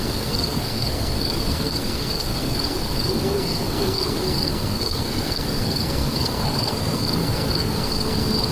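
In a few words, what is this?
owl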